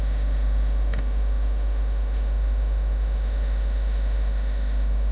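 Steady electrical mains hum with a stack of overtones, carried through the recording. Near the start there are two faint clicks about a second apart.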